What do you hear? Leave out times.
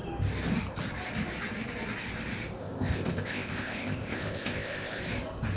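Marker pen rubbing and scratching across paper in repeated strokes, with short pauses between strokes.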